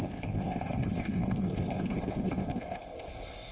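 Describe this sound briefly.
Scuba diver's breathing through a regulator, heard muffled underwater: a soft hiss of inhaling.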